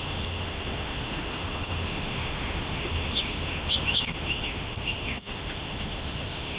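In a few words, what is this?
sparrow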